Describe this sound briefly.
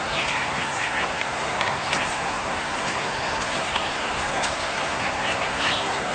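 Small songbirds giving short, high chirps and call notes, scattered irregularly over a steady background hiss.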